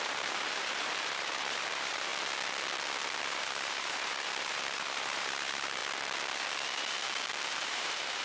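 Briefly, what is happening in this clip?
Steady loud rushing hiss on the T-Rex 500 electric helicopter's onboard FPV audio during a fast descent, most likely air rushing over the microphone. A faint whine of the motor and rotors wavers in pitch behind it.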